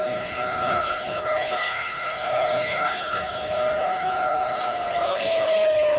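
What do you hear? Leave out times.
Federal Signal Thunderbolt 1003 rotating warning siren sounding a steady single-tone alert, its loudness swelling and fading as the turning horn sweeps past.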